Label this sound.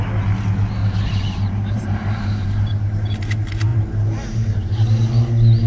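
propeller plane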